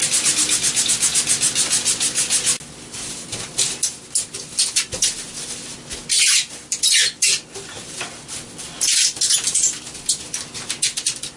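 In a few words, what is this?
spray bottle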